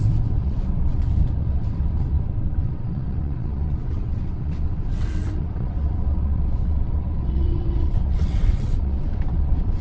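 Steady low rumble of motor vehicles, with a few short hisses partway through.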